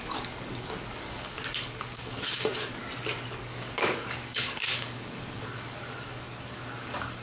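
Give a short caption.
Boiled crawfish shells cracking and snapping as they are peeled by hand, with chewing between, in irregular short clicks and crunches. A faint steady low hum runs underneath.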